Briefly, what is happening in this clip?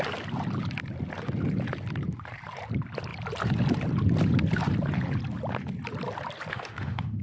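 Water sloshing and splashing, continuous and irregular.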